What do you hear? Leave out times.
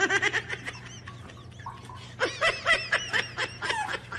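A person laughing in several bouts of quick, high giggles, with short pauses between them.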